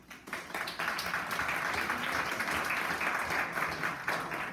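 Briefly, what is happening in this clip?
Audience applauding.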